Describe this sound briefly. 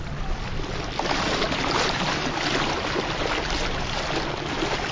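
Water rushing and trickling along the hull of a small tender under way, driven by a quiet electric outboard.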